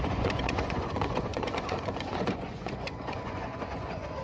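Radio-controlled Tamiya CC01 truck's small electric motor and gears whirring as it drives slowly over dirt and dry leaves, with many sharp crackling clicks; a thin steady whine grows near the end.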